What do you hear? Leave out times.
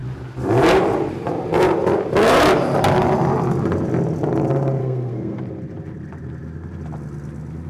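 Twin-turbocharged Ford Coyote 5.0 V8 in a 1979 Ford F100 idling with a steady, even pulse.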